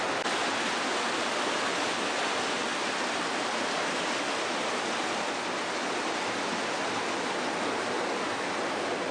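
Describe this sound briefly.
Steady rushing of a mountain stream tumbling over rocks and small cascades in a narrow limestone canyon.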